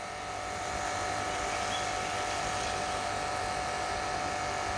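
StarQ W3 portable pressure washer running steadily, its electric motor and pump humming while the gun sprays a thin jet of water. Output pressure is still low: it has risen only a little after shampoo was flushed through the inlet hose to clear debris.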